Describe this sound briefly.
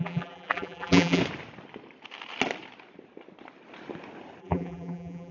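Fireworks and firecrackers going off one after another, a steady run of pops and bangs.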